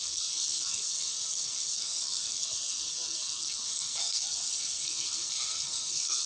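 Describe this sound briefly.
Mushrooms and whole spices frying in hot oil in a kadai, a steady soft sizzle with a few faint pops.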